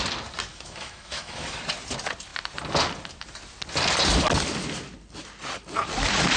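Irregular knocks, thuds and rustling as clutter is bumped and the handheld camera is jostled, with a louder scuffle about three and a half to four and a half seconds in and another near the end.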